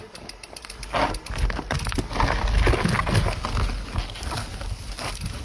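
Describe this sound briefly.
Mountain bike rolling over a rough dirt trail, heard through a handlebar-mounted camera.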